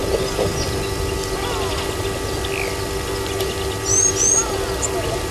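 Wild birds calling and chirping, with many short chirps and whistles scattered throughout and two sharp high chirps close together about four seconds in. A faint steady low drone runs underneath and fades out near the end.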